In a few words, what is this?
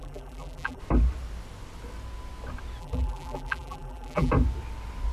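boat deck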